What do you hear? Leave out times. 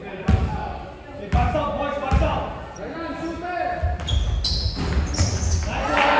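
Basketball bouncing now and then on a hardwood gym floor, heard amid voices talking and calling out, all echoing in a large gym.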